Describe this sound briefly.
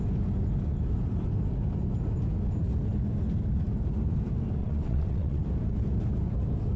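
Jet airliner cabin noise while taxiing: a steady low rumble of the engines and rolling wheels heard inside the cabin, with a faint steady hum and no spool-up.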